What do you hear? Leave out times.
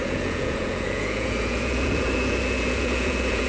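Triumph Explorer motorcycle's three-cylinder engine under way.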